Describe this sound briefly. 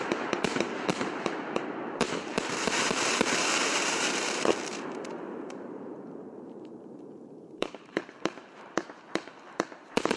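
A 1.2- and 2-inch consumer fireworks battery (cake) firing.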